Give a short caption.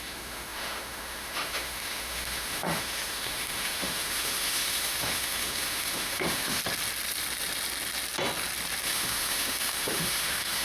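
Beef fillets sizzling as they are sealed in a stainless steel pot of fried onion and ají, stirred with a wooden spoon.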